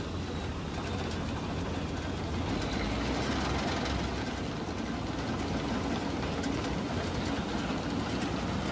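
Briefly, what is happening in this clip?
Punni Grain Cruiser combine harvester running steadily while its unloading auger empties wheat into a trolley: a continuous dense engine and machinery noise.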